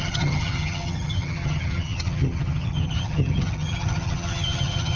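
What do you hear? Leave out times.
Tractor engine running steadily while pulling a disc, with scattered knocks over the even engine note.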